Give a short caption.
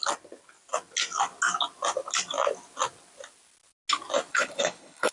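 Close-up eating sounds.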